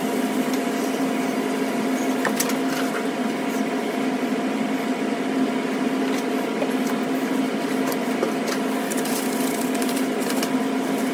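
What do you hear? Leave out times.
A steady mechanical hum runs throughout, with faint scratching and rubbing as hands wet-sand and wipe a plastic lightbar dome.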